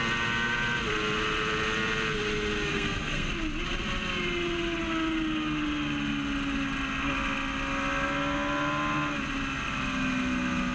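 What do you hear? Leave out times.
Yamaha R6 (5EB) 600 cc inline-four sport bike engine at track speed, the note rising and falling as the rider accelerates and brakes through the corners, with several sudden drops in pitch at gear changes.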